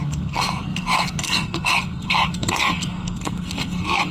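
Plastic Husqvarna R25 trimmer head being turned by hand on a brush cutter's gearbox shaft while a locking pin holds the shaft: a series of irregular light clicks and rattles, over a steady low hum.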